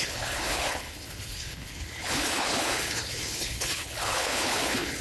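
Small lake waves lapping and washing over a pebbly sand shore, with three swells of wash about two seconds apart over a steady low rumble.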